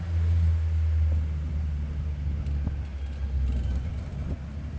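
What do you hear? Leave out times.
Car engine and road noise during a drive, the low engine hum shifting in pitch with speed.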